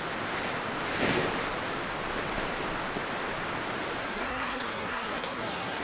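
Steady rushing of a flowing valley stream, with a brief louder swell about half a second in.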